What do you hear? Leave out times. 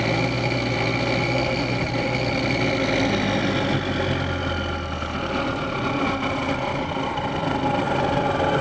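Electric motors on a competition robot whining at a steady high pitch.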